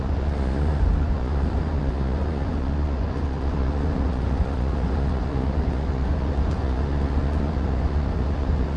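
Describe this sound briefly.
Semi truck cab at highway speed: steady engine drone and tyre rumble heard from inside the cab, deepest in the low end with a steady hum on top.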